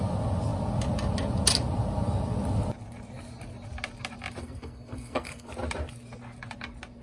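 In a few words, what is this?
cheese grater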